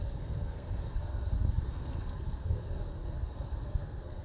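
Wind buffeting the microphone of a camera on a road bike moving at about 33 km/h, a steady rushing rumble.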